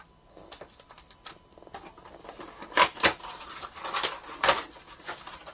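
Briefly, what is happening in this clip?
Cardboard hobby boxes being opened by hand and the trading-card packs pulled out and stacked. It is a steady stream of irregular cardboard rustles, taps and clicks, with a few sharper knocks where packs and boxes meet the table.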